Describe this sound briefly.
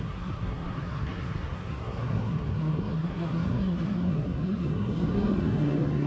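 Motor scooter's engine running in city traffic, with wind and road noise on the microphone.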